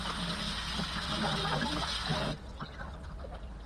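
Kitchen tap running onto rohu fish pieces being rinsed over a steel sink, a steady splashing that stops abruptly about two and a half seconds in. Faint small handling ticks follow.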